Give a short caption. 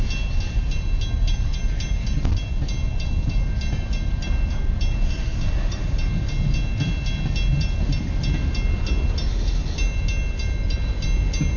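Freight train of tank cars rolling past with a steady low wheel rumble and clatter, while a grade-crossing bell rings in rapid, even strokes.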